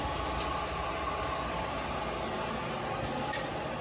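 Steady low background hum and hiss of a quiet room, with a faint click right at the start and another about three and a half seconds in.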